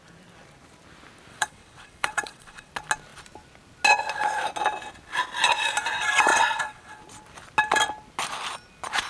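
Flat metal spatula clinking and scraping against a frying pan while a roti is turned and pressed: a few light taps, then a ringing metallic scrape about four seconds in that lasts some three seconds, then several sharp clinks near the end.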